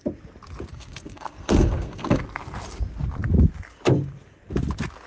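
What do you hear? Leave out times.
Doors of a 2004 Ford F-250 Super Duty crew cab being shut and opened: a string of thunks and latch clicks.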